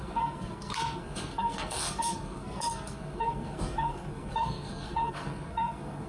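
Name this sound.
pulse oximeter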